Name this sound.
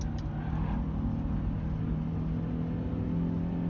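car engine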